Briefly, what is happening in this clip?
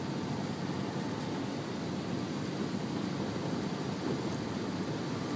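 Train running at speed, a steady rumble of wheels on rails heard from inside the driver's cab.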